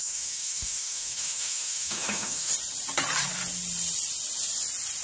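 Beef burger patties sizzling on a hot griddle plate over a charcoal grill: a steady frying hiss, with a few light knocks.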